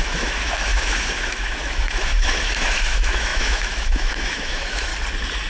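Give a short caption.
Legs wading and splashing through knee-deep muddy floodwater, heard on a body-worn action camera, with an uneven low rumble of wind and movement on the microphone.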